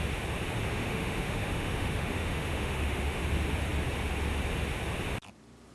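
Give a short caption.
Water from a large concrete sculpture fountain pouring and splashing into its pool as a steady rushing noise with a low rumble underneath.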